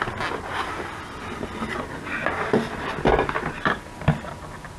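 Cardboard packaging being handled as a microphone is pulled out of its box: rustling and scraping, with several short sharp taps and clicks between about two and a half and four and a half seconds in.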